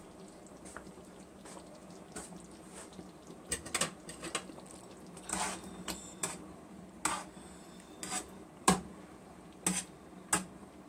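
A spatula stirring thick meat sauce in a large pan. From about three and a half seconds in it knocks and scrapes against the pan about once a second.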